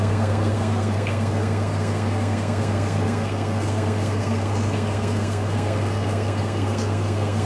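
Miele G5500 SCI built-in dishwasher running mid-cycle: a steady low hum with water splashing and swishing inside the tub.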